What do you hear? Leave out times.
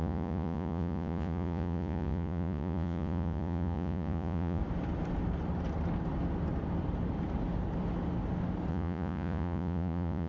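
Motorhome driving at road speed, heard from inside the cab: a steady engine hum over tyre and road noise, its pitch dipping and rising a little, with a few light rattles from the cab.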